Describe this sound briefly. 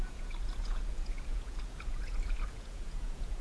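River water lapping and trickling at a camera held at the surface while swimming.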